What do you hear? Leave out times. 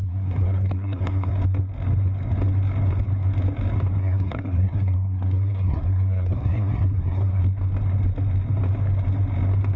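Steady, loud low rumble of wind and road vibration picked up by a camera mounted on a bicycle's seat post as the bike rolls along a paved path.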